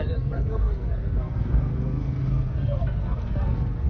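Men's voices talking nearby over a steady low rumble, with the loudest talk in the first second.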